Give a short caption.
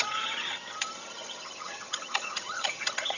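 Green pigeon's whistled call.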